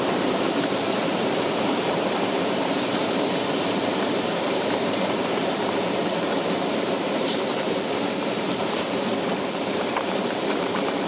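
Car tyres rolling over a gravel road: a steady, loud crunching rumble with a few scattered sharp ticks.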